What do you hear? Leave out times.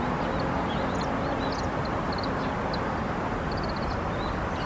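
Steady drone of distant engines under outdoor background noise, with brief high bird chirps scattered through.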